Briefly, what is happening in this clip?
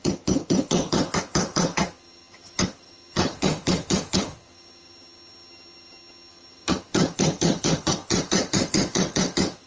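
Small watchmaker's hammer tapping a pin punch to drive a cotter pin out of a stainless steel watch bracelet link.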